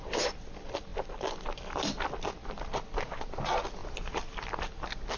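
A person chewing close to the microphone, a mouthful of saucy shredded pork with a fast run of wet mouth clicks and smacks. A sharper click comes about one and a half seconds in.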